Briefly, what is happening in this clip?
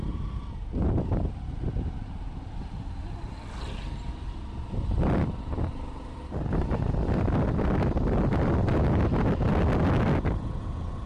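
Motorcycle riding along a road: wind buffeting the microphone in gusts over the engine and road rumble.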